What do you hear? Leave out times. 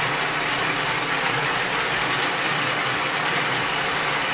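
3D-printed scale model of a 1947 Ford flathead V8 running under power.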